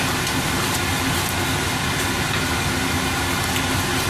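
Tomato masala frying in a pan with a steady hiss, while a spatula stirring it clicks lightly against the pan a few times.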